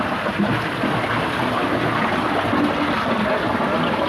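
Steady running and trickling water in a concrete fish-hatchery tank.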